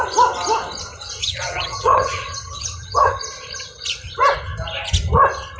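Many small birds chirping and twittering continuously. Louder short calls from another animal cut through, a quick run of them at the start and then single calls about once a second.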